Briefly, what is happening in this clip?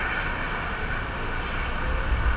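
Highway traffic: the tyre and road noise of a car that has just driven past fades away, over a low wind rumble on the microphone.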